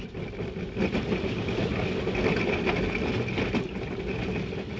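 Steel family roller coaster train running fast along the track, its wheels giving a loud steady rumble with a whine over it. The noise jumps up as the train picks up speed at the start and again about a second in.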